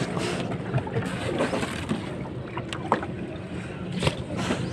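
Paddle strokes and water splashing and lapping against the hull of a small paddled boat, with a few short knocks about three and four seconds in.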